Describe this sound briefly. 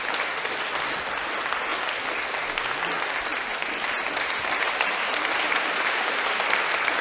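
Audience applauding steadily: many hands clapping together in a hall.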